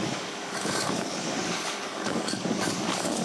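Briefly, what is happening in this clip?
Vacuum cleaner running through a metal hose and tube, sucking up mixed craft debris off carpet: a steady motor hum under continuous rattling and clinking as sequins, buttons and beads crunch through the metal tube.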